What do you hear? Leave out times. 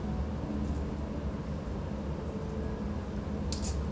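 Metal utensils clinking and scraping against dishes now and then, over a steady low hum.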